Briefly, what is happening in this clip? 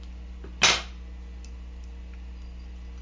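Small fly-tying tools being handled.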